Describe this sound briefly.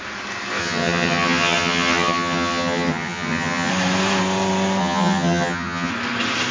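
Rally cars driven flat out past the listener one after another: engines revving high and climbing in pitch through the gears, with tyre and gravel noise.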